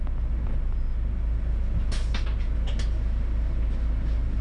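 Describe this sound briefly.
City bus driving in town traffic: a steady low rumble of engine and road.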